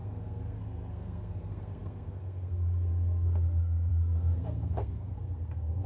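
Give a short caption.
ATV engine running while riding, a low drone that swells and eases with the throttle.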